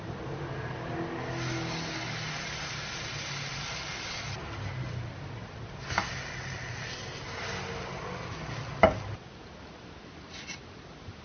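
Pancake batter sizzling in a nonstick frying pan, with two sharp clacks of a wooden spatula against the pan, the second one louder, near the end.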